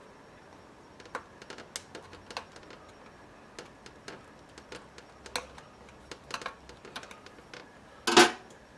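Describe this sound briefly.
Steel flathead screwdriver tip clicking and scraping against the head of a nail in a car tyre's tread as the nail is pried out of the puncture: a run of small sharp clicks.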